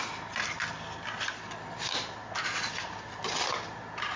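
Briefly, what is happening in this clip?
US paper bills being handled and counted by hand: short, crisp rustles and swishes as bills are pulled out and flicked apart, with several sharper snaps of paper.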